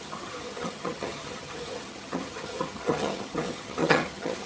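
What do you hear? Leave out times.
Bristle brush working oil paint onto a canvas, a run of soft, irregular scrubbing and dabbing strokes.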